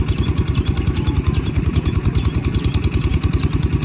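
A small engine running steadily at idle with a fast, even beat.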